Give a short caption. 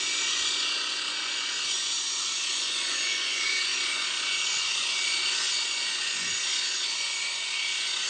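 ST-777 650 W electric shearing clipper running steadily as its cutter blades shear through an animal's fleece: a constant, high-pitched whirring buzz.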